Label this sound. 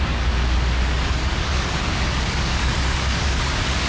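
waterfall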